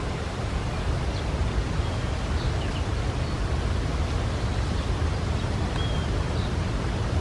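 Steady outdoor background noise with a low rumble, and a few faint, short bird chirps scattered through.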